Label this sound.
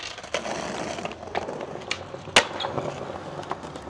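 skateboard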